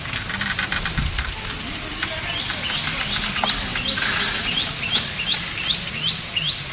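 A bird calling in a steady series of short, rising chirps, about three a second, starting about two seconds in. Faint rustling and clicks in the first second or so.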